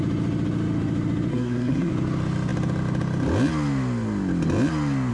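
Yamaha RD350's two-stroke parallel-twin engine idling, then revved twice, at about three and four and a half seconds in, each rev rising sharply and falling back to idle.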